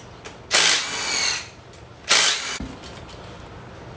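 Cordless driver spinning out valve cover bolts on an LS V8: a burst of about a second just under a second in, then a shorter burst about two and a half seconds in, followed by a light knock.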